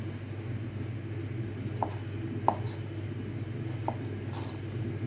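A steel spoon stirring and mashing a thick rice-flour and hot-water dough in a bowl, with a few light clinks of the spoon against the bowl. Under it runs a steady low hum.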